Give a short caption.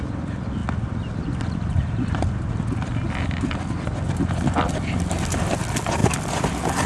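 A horse's hoofbeats on a sand arena as it works through a dressage test.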